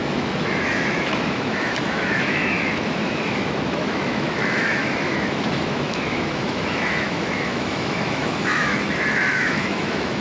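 Crows cawing over and over, short harsh calls every second or two, over a steady background rumble of city noise.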